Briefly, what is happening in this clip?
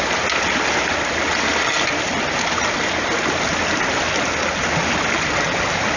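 Shallow, muddy stream rushing steadily over riffles. A few sharp clicks cut through it.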